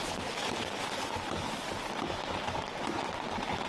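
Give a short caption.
Rain falling on a tarp and a waterproof poncho: a steady patter with many sharp, irregular taps of drops.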